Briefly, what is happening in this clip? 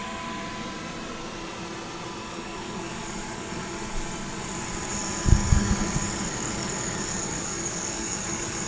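CNC router spindle running at high speed with a 1/8-inch O-flute bit profile-cutting through PVC sheet: a steady whine with a hiss of cutting.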